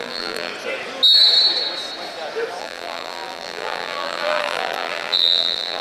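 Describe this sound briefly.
Wrestling shoes squeaking on the mat in several short, high-pitched squeaks.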